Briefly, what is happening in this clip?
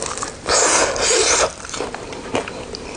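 Close-miked eating: biting and chewing crispy fried chicken wings.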